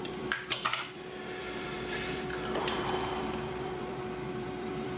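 A few plastic clacks as the blender's blade base is set down on the worktop, then thick milkshake pouring from the plastic blender jug into a plastic tumbler, over a faint steady hum.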